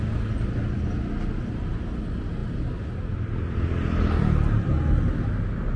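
Street traffic noise with engines running steadily, and a vehicle passing close about three and a half seconds in, louder for a second or so.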